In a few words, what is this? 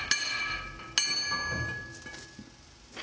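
hammer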